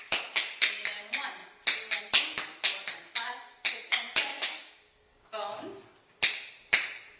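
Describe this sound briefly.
Tap shoes' metal taps striking a wooden floor in fast rhythmic runs of sharp clicks.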